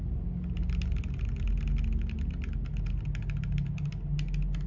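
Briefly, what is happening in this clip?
Typing on a 40% mechanical keyboard with stock, unlubed Gateron Yellow linear switches and PBT keycaps in an acrylic case.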